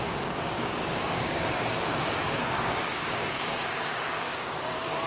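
Jet suit's small turbine engines running at full thrust as the pilot lifts off the ground: a loud, steady jet roar with a high whine on top.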